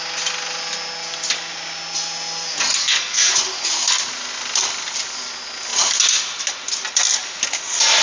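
Automatic gear cold-forging hydraulic press line running. A steady hum gives way about two and a half seconds in to a run of sharp metallic clicks and knocks from the machine's moving parts. Near the end a sudden loud rush of noise fades away over about a second as the press cycles.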